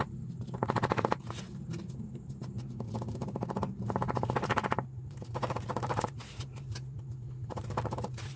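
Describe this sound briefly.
Close-up crackling and scraping of stiff paper being bent, glued and pressed into a ring, with bursts of quick scratchy strokes from a coloured pencil against the paper. A steady low hum runs underneath.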